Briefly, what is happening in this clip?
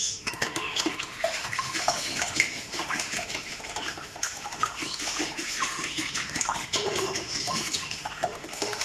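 Silicone whisk beating a runny egg mixture in a glass bowl: quick, wet slapping and sloshing.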